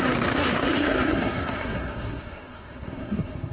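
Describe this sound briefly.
Honda XL250's single-cylinder four-stroke engine running and revving on its first run after a timing-chain replacement.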